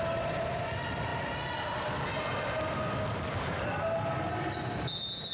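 Basketball game sounds: a ball bouncing on the court amid many short high squeaks, with a steady high tone starting about five seconds in.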